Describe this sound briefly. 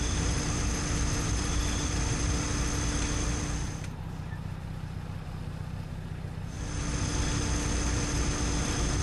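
A car idling with a steady low hum.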